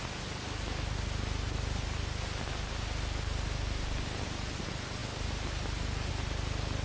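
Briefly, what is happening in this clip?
Steady hiss of an old film soundtrack, with a low rumble underneath that swells and fades in stretches.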